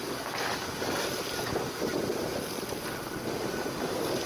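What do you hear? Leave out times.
Wind buffeting the microphone of a camera mounted outside a vehicle driving on a gravel road, mixed with tyre and road noise and scattered knocks.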